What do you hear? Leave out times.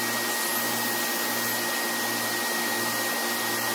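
Drilling rig floor machinery running.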